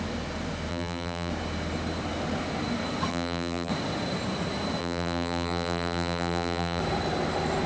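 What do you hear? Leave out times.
Stadler GTW (Spurt) diesel multiple unit rolling slowly into a station and slowing almost to a stop. The diesel engine of its central power car and the wheels on the rails make a low rumble that grows louder as the power car comes level.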